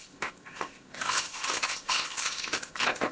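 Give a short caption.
Cellophane shrink wrap being torn off a trading-card box and crinkled, with foil card packs rustling as they are handled.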